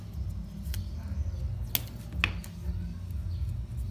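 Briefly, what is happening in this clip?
A handful of sharp clicks and snaps from hands splicing a power cord with electrical tape and wire cutters, over a steady low hum.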